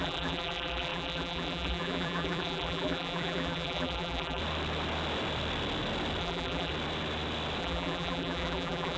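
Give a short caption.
Small V912 RC helicopter in flight, heard from a camera mounted on its own frame: a loud, steady whir of the main rotor and motor with a thin high whine on top.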